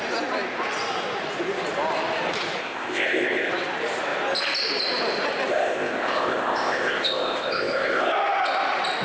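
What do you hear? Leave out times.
Gymnasium hubbub: many spectators and players talking at once in a large echoing hall, with a basketball bouncing on the hardwood floor and a few short high squeaks.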